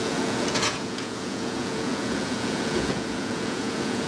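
Kitchen range hood extractor fan running steadily with a constant hum, and one brief clink of cookware about a second in.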